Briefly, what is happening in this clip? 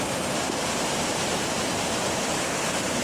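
Rushing water of a stream, loud and steady.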